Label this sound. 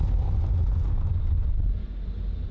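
car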